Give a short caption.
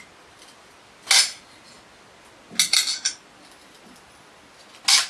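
Tin snips cutting through a thin metal strip.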